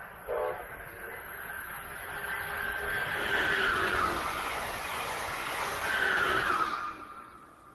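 Brightline passenger train passing at 125 mph. A brief horn toot sounds about half a second in; then the rushing train noise swells to its loudest in the middle, with tones sliding down in pitch as it goes by, and fades near the end.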